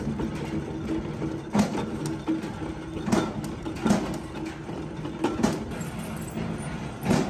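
Punch press running with a steady hum, with about seven sharp knocks at uneven intervals as it stamps washers out of scrap compressor steel.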